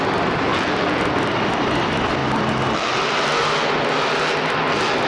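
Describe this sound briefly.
Grave Digger monster truck's supercharged methanol V8 running hard, a loud, steady engine noise that fills the arena.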